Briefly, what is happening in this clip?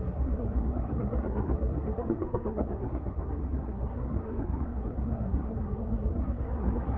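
LMS Stanier Duchess-class four-cylinder 4-6-2 steam locomotive working a passenger train, with rapid, even exhaust beats over the rumble of the train.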